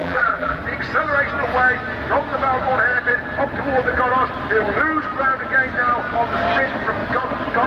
Castle Donington, UK - British Motorcycle Grand Prix 2000
500cc motorcycle race ... part one ... Starkeys ... Donington Park ... the race and all associated crowd noise etc ... Sony ECM 959 one point stereo mic to Sony Minidisk ...
Derby, UK, 9 July 2000, 13:00